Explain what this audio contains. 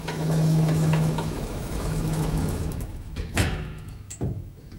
Sound effects > Other mechanisms, engines, machines
Sound of elevator doors closing. Not sure what manufacturer of elevator it was. Recorded via Zoom H1n.